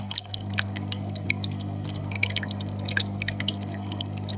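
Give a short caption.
Aquarium air bubbler bubbling, a continuous patter of small pops, over the steady low hum of a fish tank filter vibrating.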